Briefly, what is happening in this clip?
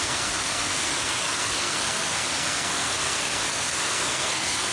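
Small tiered waterfall: water spilling over rock ledges and splashing onto the rocks below in a steady, hissing rush that holds even throughout.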